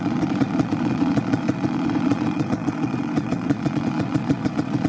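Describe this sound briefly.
1995 Honda CR250R's single-cylinder two-stroke engine, fitted with a Pro Circuit R-304 shorty silencer, idling steadily.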